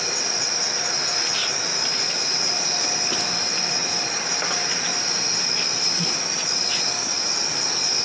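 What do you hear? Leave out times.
A few soft taps and knocks from kittens playing in a cardboard tube.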